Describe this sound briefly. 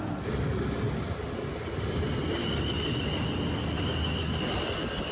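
Two coupled Class 450 Desiro electric multiple units pulling away from a station platform, with a high electric whine from the traction motors as they accelerate.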